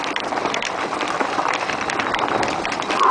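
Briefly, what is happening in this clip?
Mountain bike riding fast down a rocky dirt singletrack: tyres crunching over dirt and stones, with many quick clicks and rattles from the bike jolting over rocks.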